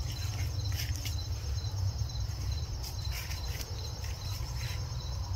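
A steady chorus of insects such as crickets chirping in high, even pulses, over a constant low rumble and a few faint rustles.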